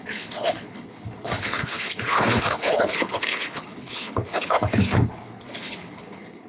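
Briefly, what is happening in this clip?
Corrugated cardboard box being handled and opened by hand: flaps scraping and rustling in bursts, with scattered taps and knocks as a boxed coin case is lifted out.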